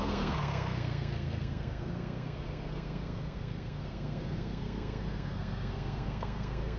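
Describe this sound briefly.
Wind and tyre rumble on a bike-mounted camera as a mountain bike rolls along a paved road.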